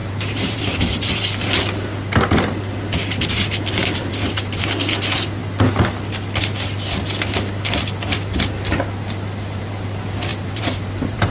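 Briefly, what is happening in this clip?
A paintbrush scrubbing black paint onto paper, a scratchy rubbing in uneven strokes, with a few sharp taps in between.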